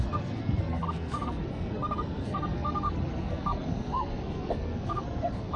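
Minelab Manticore metal detector beeping: short, clipped high tones, some in quick pairs and triples, with a few brief rise-and-fall chirps, as the coil sweeps over a buried target. The target turns out to be a penny.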